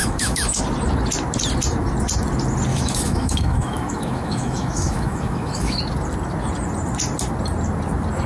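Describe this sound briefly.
Small songbirds chirping and chipping on and off.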